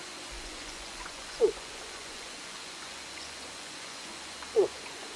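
Two short, loud bull-moose grunts about three seconds apart, each falling in pitch.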